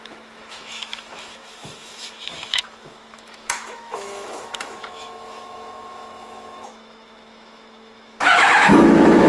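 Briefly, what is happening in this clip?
Clicks of the ignition key and switches.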